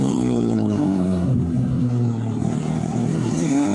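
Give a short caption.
Mini GP motorcycle engine revving up and easing off over and over.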